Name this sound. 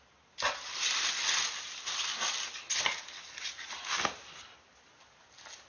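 tissue paper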